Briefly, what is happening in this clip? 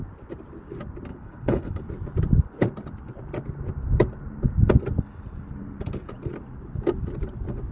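Hand pliers working on metal inside a scrapped car's door: irregular sharp clicks and clanks of metal on metal, over a low rumble.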